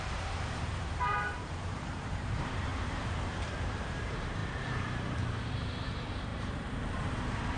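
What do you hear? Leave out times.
Steady city road traffic: engines running and vehicles passing in a continuous low rumble.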